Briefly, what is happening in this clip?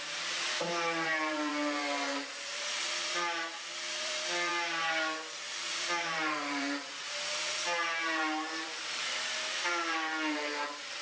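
Side grinder with a 100-grit sanding disc cutting into foam.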